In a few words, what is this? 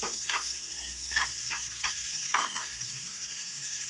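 knives and scabbards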